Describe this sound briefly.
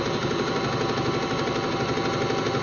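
Janome My Style 20 sewing machine stitching a three-step zigzag at a steady speed, with a fast, even stitching rhythm.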